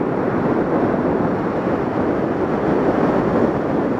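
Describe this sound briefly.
Steady rush of wind over the camera microphone from the airflow of a fast, low speedflying descent.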